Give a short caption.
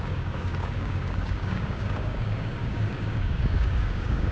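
Wind rushing over a microphone mounted on the outside of a 2020 Toyota Tacoma pickup as it drives, over a steady low rumble of road and engine noise.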